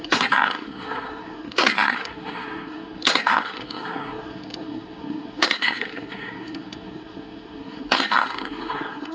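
Smith & Wesson pre-war K-22 Outdoorsman revolver firing .22 LR, five single shots spaced about one and a half to two and a half seconds apart, each sharp crack trailed by a short echo. Faint light clicks sound between the later shots.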